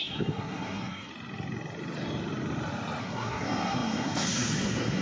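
Wind and road noise of a Hero scooter riding along at speed, a steady rushing that grows a little louder toward the end, with a short burst of hiss about four and a half seconds in.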